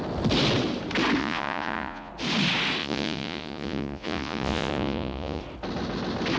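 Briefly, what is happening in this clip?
Battle sounds of gunfire and artillery shell bursts.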